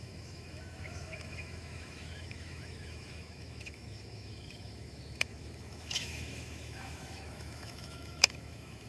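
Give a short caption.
Rural outdoor ambience.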